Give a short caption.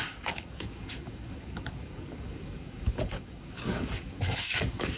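Paper planner stickers being peeled off a sticker sheet and pressed down onto planner pages: several short crackly bursts of peeling and rubbing, with light taps and paper handling between them.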